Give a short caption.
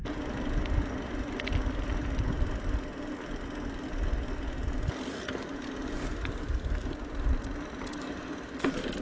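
Mountain bike on the move: wind rumbling on the microphone along with tyre and bike noise.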